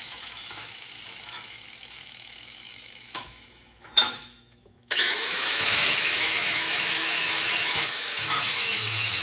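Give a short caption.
Handheld angle grinder with an abrasive disc grinding one side of a steel backing strap clean down to bare metal for welding.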